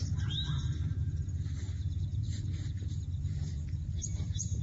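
Outdoor birds chirping several times in short, high, rising calls, with a cluster of them near the end, over a steady low rumble.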